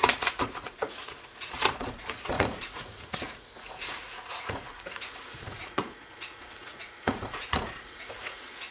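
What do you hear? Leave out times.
Nike LeBron sneakers being torn apart by hand: irregular ripping of the fabric and mesh upper, rustling, and knocks of the shoes on a countertop.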